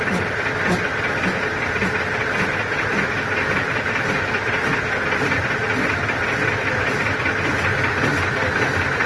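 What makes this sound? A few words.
lathe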